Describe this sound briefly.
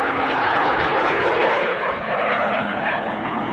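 Boeing F-15QA Eagle fighter jet's twin engines running loud and close.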